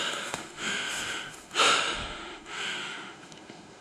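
A man breathing hard through the mouth, about one heavy breath a second: he is out of breath after a steep uphill slog.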